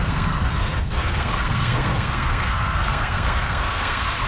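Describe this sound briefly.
Skis scraping and chattering over crusted snow on a fast descent, with wind rushing over the helmet-mounted camera's microphone.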